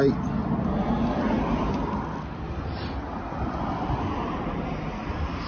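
Steady, even background rumble with no clear tone or rhythm; the motorcycle's engine is not running.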